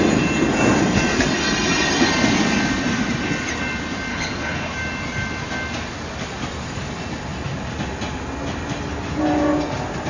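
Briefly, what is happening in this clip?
Amtrak bi-level passenger cars rolling past with wheels clicking over the rail joints.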